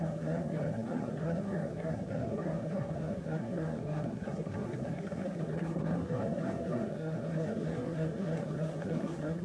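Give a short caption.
2013 Ford Mustang's V6 running through an X-pipe and Roush exhaust, heard from outside the car while driving slowly.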